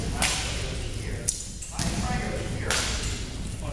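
Indistinct voices in a reverberant gymnasium, with four brief, sharp swishing noises at irregular intervals.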